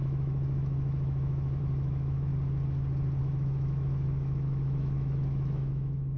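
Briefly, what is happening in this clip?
Helicopter in flight: steady engine and rotor noise with a strong, even low hum.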